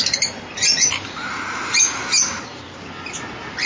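Small birds chirping: a quick run of high chirps at the start, then short, high calls about one second and two seconds in.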